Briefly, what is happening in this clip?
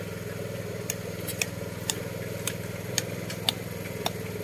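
An engine running steadily at a constant low hum.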